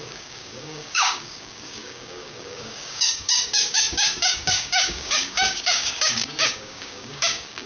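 Four-week-old Brittany spaniel puppies squealing: one falling squeal about a second in, then rapid runs of short, high-pitched yelps, about four a second, with a short break near the seventh second.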